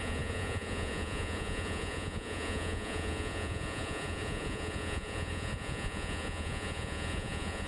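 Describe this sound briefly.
Ducati Hypermotard's L-twin engine running at a steady cruise, picked up by a camera on the rear fender close to the exhaust. The pitch drifts slightly.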